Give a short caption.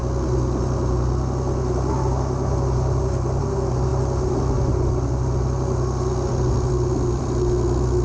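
International Harvester farm tractor's engine running at a steady, even speed as it drives along, the engine note holding constant with no revving.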